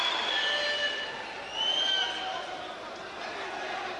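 Boxing-arena crowd noise: a steady murmur of many voices, with a brief louder high call about two seconds in.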